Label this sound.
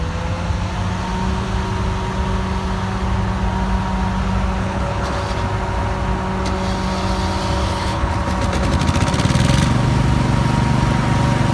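crane engine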